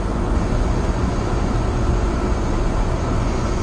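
Steady low rumble and rush inside a parked car's cabin, its engine idling and its ventilation fan blowing.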